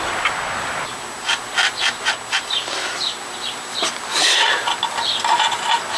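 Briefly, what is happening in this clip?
Hands handling small parts while fitting a lawnmower's replacement fuel tank and its mounting spacer on a bolt: a run of light clicks and taps.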